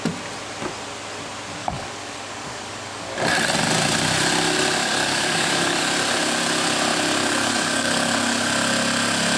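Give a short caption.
Electric jigsaw running.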